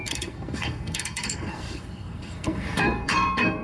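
A metal hand tool clinking and knocking against a car's brake caliper mounting bracket as the bracket's lower bolt is undone: irregular metallic clinks with a short ring, louder and closer together about three seconds in.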